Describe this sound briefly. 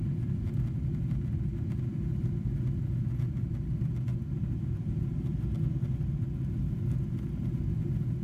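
Steady, even rumble heard inside the cabin of a Boeing 777-300ER in flight: the drone of its GE90 engines and the rush of air past the fuselage.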